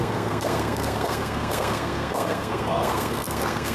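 Concrete pump truck's engine running steadily, with indistinct voices over it.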